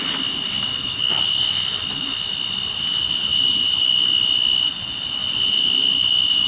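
Crickets trilling steadily at night, a continuous high-pitched insect chorus with several pitches layered together.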